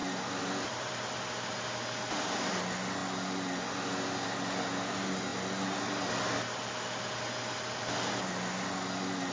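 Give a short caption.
Vacuum cleaner running.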